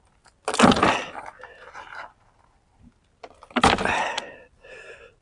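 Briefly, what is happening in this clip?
Wood chip mulch being scraped and crunched off the top of a plastic potato pot by hand, in a few short bursts with pauses between.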